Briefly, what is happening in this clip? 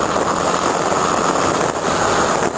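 Onboard sound of a motorcycle riding through city traffic: the engine runs under constant wind noise on the microphone.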